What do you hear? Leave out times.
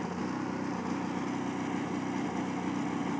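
Engine and propeller of a large-scale CARF SU-31 radio-controlled aerobatic model plane running on the ground.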